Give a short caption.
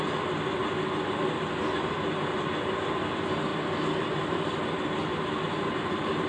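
Steady mechanical hum with even background noise, holding at one level with no change.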